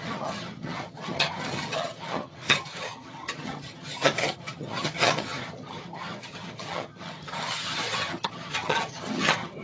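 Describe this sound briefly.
Wood being sawn by hand in quick, steady back-and-forth strokes, with a few louder strokes along the way, over a steady low hum.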